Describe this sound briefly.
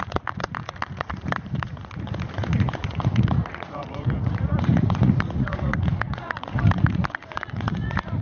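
Scattered hand clapping from spectators, mixed with people talking.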